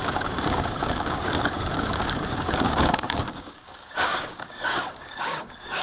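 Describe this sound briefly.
Onboard sound of a Traxxas Slash RC short-course truck driving hard over gravel: a motor whine that rises and falls in pitch over a dense crunching, rattling noise.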